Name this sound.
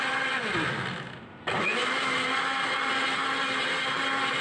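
blender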